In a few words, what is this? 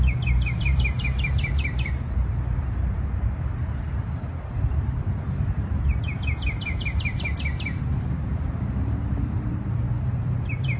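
bird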